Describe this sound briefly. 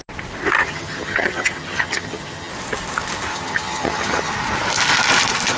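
Irregular crunching clicks and knocks of footsteps and camera handling while walking on a paved path.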